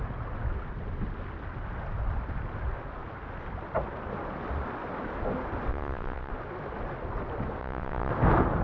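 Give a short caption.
Wind buffeting the action camera's microphone aboard a sailboat under way in rain, a steady low rumble with water rushing along the hull.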